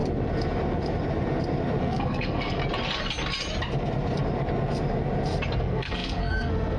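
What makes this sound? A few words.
locomotive engine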